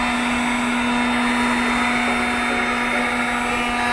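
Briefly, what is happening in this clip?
Small two-way electric air pump running steadily, with a hum holding a steady pitch, as it inflates the first ring of a vinyl above-ground pool through its valve.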